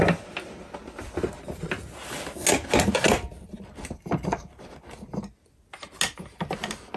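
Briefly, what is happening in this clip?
Wooden rigid heddle loom, a Schacht Cricket, being worked by hand: irregular runs of wooden clacks and knocks as the heddle and beam are handled, with yarn rubbing against the reed. It comes in three stretches with short silent breaks between them.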